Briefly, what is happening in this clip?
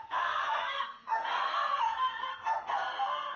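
Small white long-haired dog barking over and over, about eight drawn-out barks in a row with short breaks between them.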